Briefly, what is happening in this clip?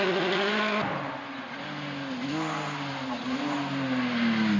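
Rally car engines at full throttle on a gravel stage, the engine note climbing and dropping back with each gear change.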